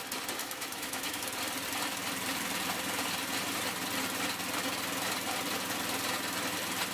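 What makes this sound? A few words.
small engine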